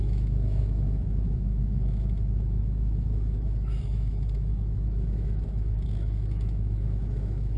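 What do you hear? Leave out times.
A steady low engine rumble that slowly grows quieter.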